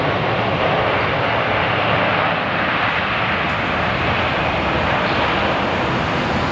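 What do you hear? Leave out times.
Jet engine noise of a landing Boeing 777-200ER during its rollout.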